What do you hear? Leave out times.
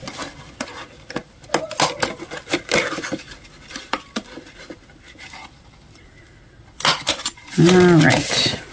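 Cardstock rustling as it is handled and folded, broken by a few sharp, loud snaps of a hand-held 1/8 inch hole punch punching through two layers of paper.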